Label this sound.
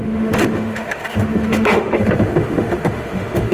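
cordless drill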